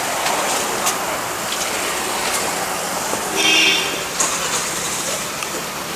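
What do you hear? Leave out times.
Outdoor road traffic noise with indistinct voices, growing steadily louder.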